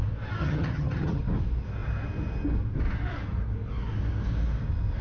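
Steady low rumble heard from inside the passenger saloon of a 71-931M Vityaz-M low-floor tram running on its rails, with wheel and track noise over it.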